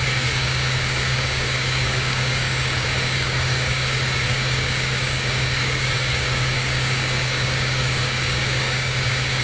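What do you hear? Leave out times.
Cirrus SR22's piston engine and propeller running steadily in flight, a constant unchanging drone, with air rushing past the camera mounted outside the plane.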